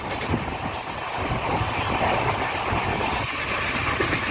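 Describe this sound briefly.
Passenger train running fast on the rails, heard from an open coach window: a steady rushing of wind and wheels with many short clicks from the track.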